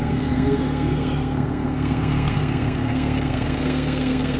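A steady engine hum, with a small motorbike approaching and drawing close near the end.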